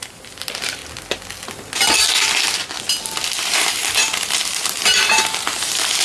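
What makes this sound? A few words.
griddle frying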